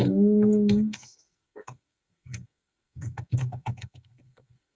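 Computer keyboard typing in short bursts of keystrokes, with a brief hummed vocal sound for about the first second.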